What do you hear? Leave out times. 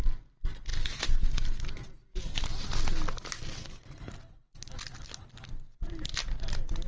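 Manila paper envelope torn open and crinkled by hand, in several rustling, tearing bursts with short pauses between them, as a plastic-cased graded card is slid out.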